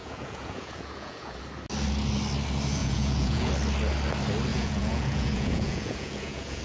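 Wind and water rushing past the boat, then, after a sudden cut about one and a half seconds in, the louder steady hum of a Suzuki 300 four-stroke V6 outboard motor running as the boat trolls.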